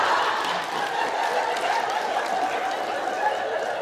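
Live audience laughing and clapping, the sound slowly dying down.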